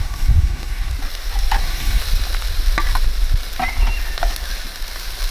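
Food sizzling on a camp barbecue, with metal utensils clicking and scraping against the pan several times, over a low rumble that eases off about halfway through.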